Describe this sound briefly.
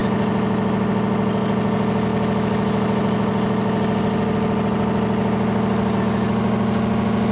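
Fishing boat's engine running steadily, a constant low hum with no change in pitch or loudness.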